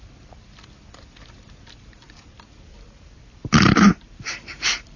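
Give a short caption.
A cow snorting.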